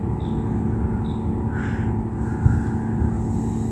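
Two short, high bird notes in the first second and a half, then fainter, longer calls in the middle, over a steady low hum.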